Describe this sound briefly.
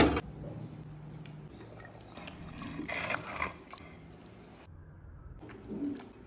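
Clay-pot cooking sounds: a ladle stirring thick mutton curry in an earthenware pot.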